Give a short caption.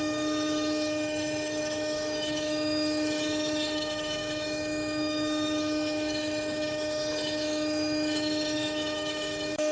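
CNC router spindle running at 18,000 rpm with a steady high whine while it mills a wooden workpiece on the rotary axis.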